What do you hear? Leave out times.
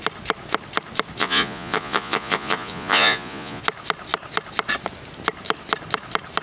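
Serbian chef's knife chopping brown button mushrooms on a wooden board.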